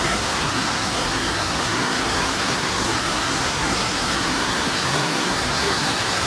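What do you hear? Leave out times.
Tall waterfall pouring down a rock cliff: a steady, even rush of falling water.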